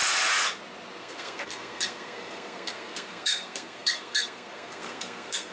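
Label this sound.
power tool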